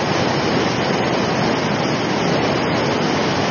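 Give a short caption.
Steady rush of river water pouring over a concrete weir, an even noise with no breaks.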